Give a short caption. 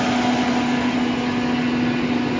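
Passenger coaches of a train rolling past at close range: a steady rumble and clatter of wheels on rail.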